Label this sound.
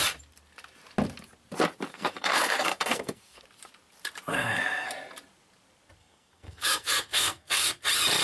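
cordless drill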